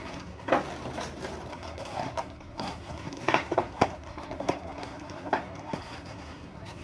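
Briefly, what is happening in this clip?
Clear plastic packaging wrap crinkling and rustling as it is handled and pulled off by hand, in irregular crackles.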